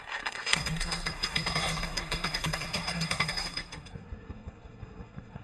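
Canal lock paddle gear being wound with a windlass, its ratchet clattering rapidly. About four seconds in, this gives way to a narrowboat's engine running steadily.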